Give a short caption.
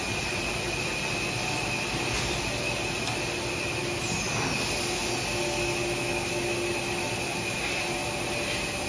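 Stretch film production machines running: a steady mechanical din with a constant high whine and a low hum.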